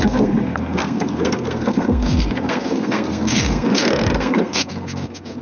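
Ratchet wrench with a socket on an extension being worked on a nut inside a car door: irregular clicks and metallic knocks, with a few louder ones a little past the middle.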